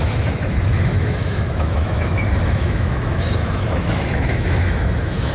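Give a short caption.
Double-stack intermodal freight train's well cars rolling past: a steady loud rumble of steel wheels on rail, with scattered brief high-pitched wheel squeals.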